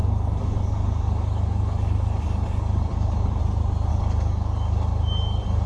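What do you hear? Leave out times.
Cessna 172S's four-cylinder Lycoming engine and propeller running at low power, heard inside the cockpit as a steady low drone.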